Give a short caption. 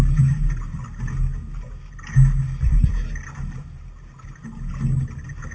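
Small fishing boat on the water: water slapping and sloshing against the hull in irregular low surges.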